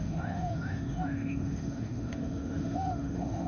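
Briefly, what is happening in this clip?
Baby macaques crying.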